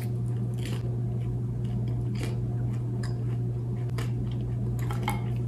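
A person chewing a crispy oven-baked taquito, the tortilla shell giving faint crunches every second or so. A steady low hum runs underneath.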